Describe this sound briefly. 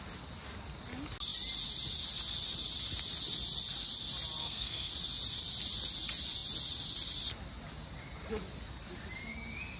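Summer insect chorus outdoors: steady high-pitched chirring.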